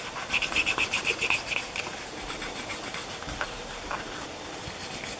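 Grooved wooden burnisher rubbed quickly back and forth along the edge of a leather piece, burnishing it smooth: faint rubbing, with a run of rapid, even strokes about half a second in.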